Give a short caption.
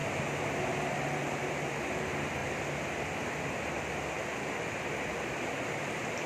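Heavy tropical downpour.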